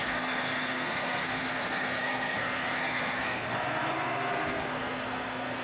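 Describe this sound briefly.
Akira Seiki Performa V4 CNC vertical machining center running a program, with a steady hum throughout.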